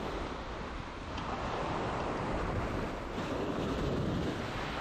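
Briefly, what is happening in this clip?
Small waves breaking and washing up a shingle beach, with wind on the microphone.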